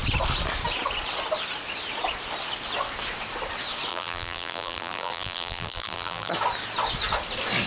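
A brood of young chicks and ducklings peeping continually in short, high, falling chirps. There is a brief low rumble at the start and a sharp click about six seconds in.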